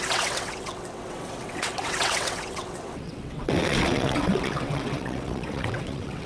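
Tarpon striking at fish scraps held at the water's surface, splashing several times; the biggest splash comes about three and a half seconds in and is followed by water sloshing and settling.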